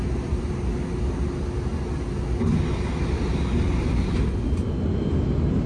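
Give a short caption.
Airbus A330 cabin noise during descent for landing.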